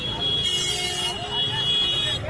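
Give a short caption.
Motorcycles and scooters idling in a stalled street traffic jam, a steady low engine rumble, with background voices.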